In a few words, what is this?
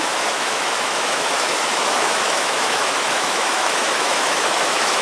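stream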